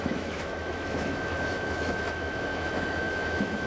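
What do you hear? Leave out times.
EMD F-unit diesel locomotives leading a freight train pass close by with engines running.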